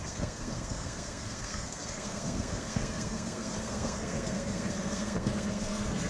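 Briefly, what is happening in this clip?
Steady low rumble of wind on the microphone.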